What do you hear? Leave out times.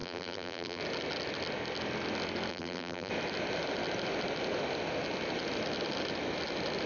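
Steady wind rush and road noise picked up by a motorcycle-mounted camera at speed, with the Buell 1125R's V-twin engine running underneath.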